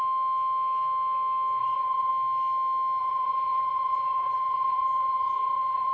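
NOAA Weather Radio warning alarm tone, a single steady 1050 Hz tone from a Midland weather alert radio's speaker. It starts sharply and holds unbroken, signalling that a warning broadcast, here a flood warning, is about to follow.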